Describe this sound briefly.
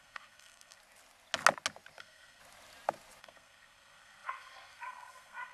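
A few sharp knocks and clicks.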